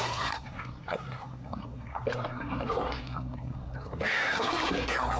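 A hooked snook thrashes at the surface in a loud splash of water, then small drips and trickles as the fish is held by the lip in shallow water. A louder rush of water-like noise comes about four seconds in.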